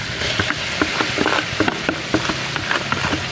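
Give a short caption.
A paste sizzling in hot oil in a large wok, stirred with a wooden spatula.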